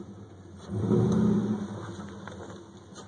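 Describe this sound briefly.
GMC 2500HD pickup's 6.0-litre Vortec V8 revving in repeated surges as the lifted truck pushes through mud.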